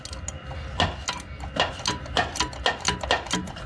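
Ratcheting wrench clicking in short, slow strokes on a 13 mm motor-mount bolt: about a dozen separate sharp clicks at an uneven pace, the loudest right at the start and another about half a second in.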